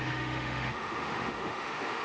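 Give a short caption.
Portable generator's small engine running steadily at constant speed under a hiss of rain.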